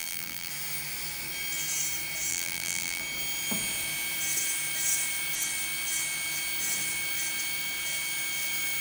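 Electric nail drill (e-file) running with a steady whine while its metal bit works around the cuticle and nail folds, with a faint scratchy hiss that comes and goes as the bit is moved.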